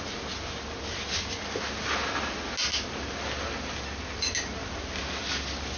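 A small metal firearm part being handled and wiped clean, giving a few light clicks: the loudest about three seconds in, then a quick double click a second and a half later, over a steady low hum.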